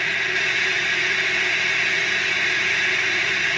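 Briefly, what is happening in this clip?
Steady, unchanging shaped noise, a constant hiss and whir that does not vary in level or colour, the kind of masking noise a subliminal audio track is built on.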